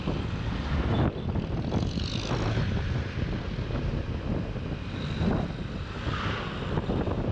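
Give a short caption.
Kymco Like 125 scooter engine droning steadily while riding, under wind rush and road noise on the microphone.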